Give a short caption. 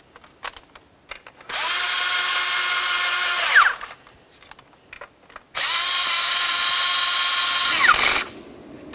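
Cordless electric ratchet running intake manifold bolts down one after another.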